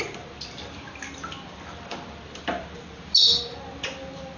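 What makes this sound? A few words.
monkey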